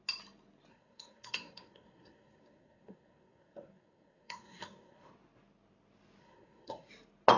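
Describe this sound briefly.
A small metal fork clinking and scraping against a dish as a toddler scoops rice, in scattered taps.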